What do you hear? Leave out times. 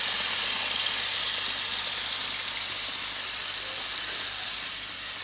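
An engine running steadily with a low hum, under the rush of wet grout pouring out of a pump hose nozzle into concrete block cores.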